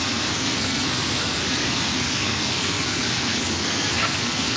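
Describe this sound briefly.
Steady hiss of wind on the nest camera's outdoor microphone, with a few faint high chirps.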